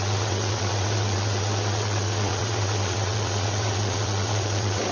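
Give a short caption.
Steady cabin drone of a WC-130J Super Hercules in flight, its four turboprop engines making a deep hum under a broad hiss.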